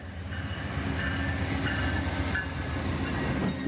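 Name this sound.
passenger train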